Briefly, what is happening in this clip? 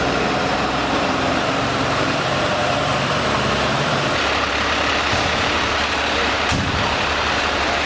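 Fire engine's diesel engine idling steadily.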